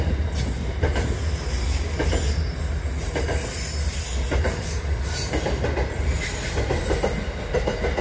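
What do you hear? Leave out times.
Freight train wagons rolling steadily past close by: continuous rumble of wheels on rails with rapid clatter over the rail joints and occasional high-pitched wheel squeal.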